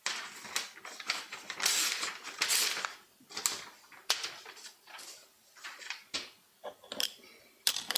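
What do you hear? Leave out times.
Sheets of paper being handled on a workbench: crisp rustling and scraping with many small clicks, coming in stop-start bursts.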